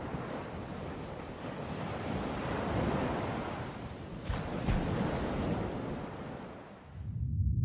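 Ocean surf washing in a steady rush that swells and ebbs, with two brief louder surges about halfway, then fades out near the end as a deep low bass comes in.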